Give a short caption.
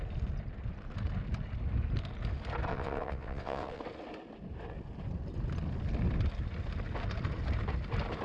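Wind buffeting the microphone and a mountain bike's tyres rolling over a bumpy dirt trail during a fast downhill run, with the bike rattling.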